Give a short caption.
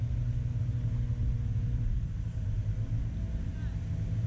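A steady low rumble with a constant hum.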